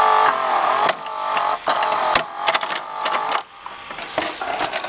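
Sharp VC-M530 VHS recorder's loading mechanism ejecting a cassette. The motor whirs in several spells with a wavering whine, and gears clatter as the pinch roller and threading arms pull back. Clicks come throughout, with a sharp one about two seconds in, and quieter clicking follows as the cassette carriage lifts near the end.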